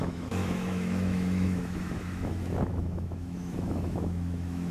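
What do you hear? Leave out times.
M8 Greyhound armoured car's six-cylinder petrol engine running steadily as the vehicle drives, a low hum with wind noise on the microphone.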